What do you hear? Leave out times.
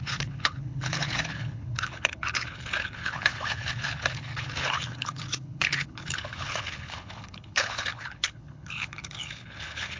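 Wet seashells clinking, rattling and scraping against one another as a hand stirs through a heap of clam and cockle shells in shallow water, a dense run of sharp irregular clicks.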